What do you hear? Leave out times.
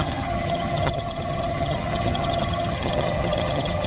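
Radio-controlled boat's motor heard from on board, running steadily over a constant rushing noise.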